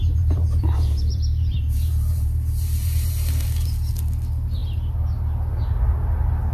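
Soldering iron hissing for about two seconds, starting about one and a half seconds in, as it melts solder and flux to fix a new carbon brush into an electric pump motor's brush holder. Birds chirp in the background over a steady low hum.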